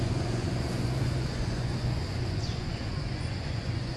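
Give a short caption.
Steady outdoor background: a low hum under a thin, constant insect drone.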